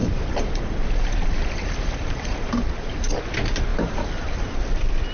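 Steady low rumble of wind and sea around a small drifting boat, broken by a few sharp knocks and clicks: one just after the start, another under half a second in, and two more around three and three and a half seconds in. Faint short high chirps repeat near the end.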